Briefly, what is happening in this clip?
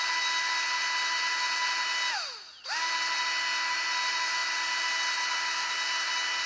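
Electric motor spinning the downforce fan of a 150 g antweight combat robot, a whine.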